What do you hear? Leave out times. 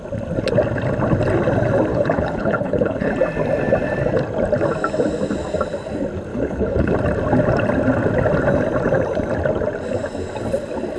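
A scuba diver's regulator breathing heard underwater.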